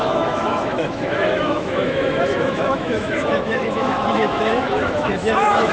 Pl. du Peuple, Saint-Étienne, France - St-Etienne (42000)
St-Etienne (42000)
Manifestation des "Gilets Jaunes"